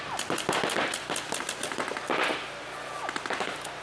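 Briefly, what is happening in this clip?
Paintball markers firing rapid strings of shots, several players at once.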